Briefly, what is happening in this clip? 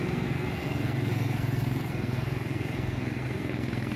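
Motorcycles and other road traffic passing close by, engines running over a steady background hum.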